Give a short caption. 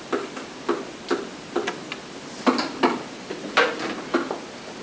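A pen tapping and scraping on a whiteboard surface during handwriting.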